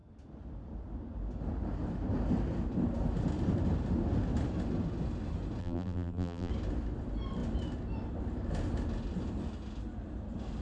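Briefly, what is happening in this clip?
London Underground train running.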